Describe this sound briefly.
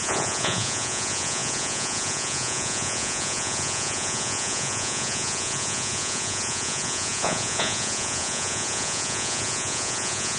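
Automatic self-cleaning wastewater centrifuge running its clean cycle to discharge the dewatered sludge cake: a loud, steady hissing rush.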